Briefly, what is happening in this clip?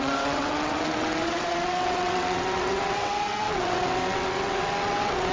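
Kawasaki ZX-10R inline-four racing engine at full race pace, with heavy wind rush.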